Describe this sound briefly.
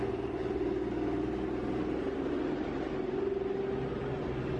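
A small tourist road train driving slowly past at close range, its engine giving a steady drone with a held tone.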